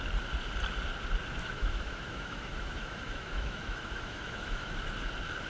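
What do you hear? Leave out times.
Shallow river flowing steadily over a cobble bed, a constant rushing of water, with an uneven low rumble underneath.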